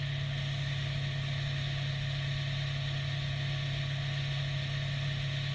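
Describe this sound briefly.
Motorcycle engine running steadily at highway cruising speed, heard from the bike as a constant low drone with an even hiss of wind over it.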